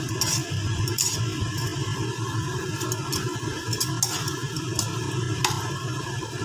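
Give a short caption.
Wooden spatula scraping and knocking against a granite-coated wok as rice vermicelli noodles, vegetables and pork are tossed in stir-frying, with a light sizzle.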